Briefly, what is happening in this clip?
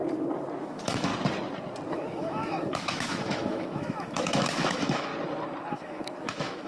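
Black-powder muskets firing blank charges: about a dozen sharp cracks, each trailing off in an echo. Single, spaced shots come first.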